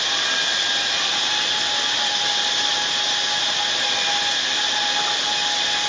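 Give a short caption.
Cicadas buzzing: a steady, even high-pitched drone without pulses or breaks.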